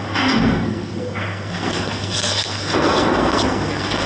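A wooden room door with a lever handle being opened: a handle-and-latch clatter, one sharp loud click about two and a half seconds in, and shuffling steps, over a steady low hum.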